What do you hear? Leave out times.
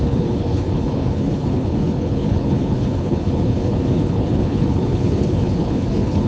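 Steady jet-engine and airflow noise inside an airliner cabin on approach to landing, a constant low rumble.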